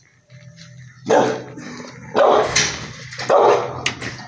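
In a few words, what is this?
dog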